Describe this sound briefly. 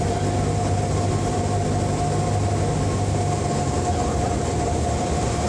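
Cabin noise of a Cessna 172M Skyhawk landing: its four-cylinder Lycoming engine and propeller drone steadily at low power.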